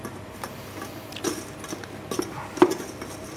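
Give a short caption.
Wooden spatula stirring nuts in a stainless steel saucepan: a soft scraping broken by light, irregular knocks of the spatula and nuts against the pan. The nuts are roasting in slowly caramelising sugar.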